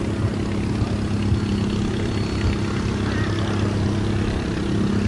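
De Havilland Tiger Moth biplane's Gipsy Major four-cylinder engine and propeller running steadily at low taxiing power, an even low hum.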